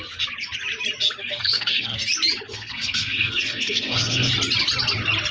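A flock of caged budgerigars chirping and chattering continuously, many birds at once.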